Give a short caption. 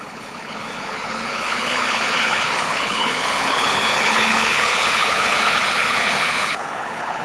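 City transit buses pulling out and driving past, engines running under acceleration.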